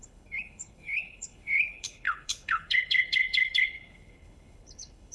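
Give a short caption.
Nightingale singing in separate phrases with short pauses between them. The phrases mix fast rattling series of repeated notes, sharp clicks and short whistled notes.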